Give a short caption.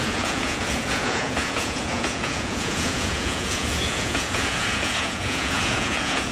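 Freight train approaching and passing close by, wheels clattering over the rails.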